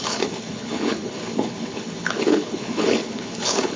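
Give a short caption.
Crunchy Flamin' Hot Cheetos being chewed close to the microphone.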